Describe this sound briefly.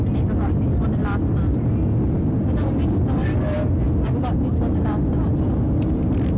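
Steady low rumble of an airliner cabin in flight, engine and airflow noise at an even level throughout, with indistinct voices faintly underneath.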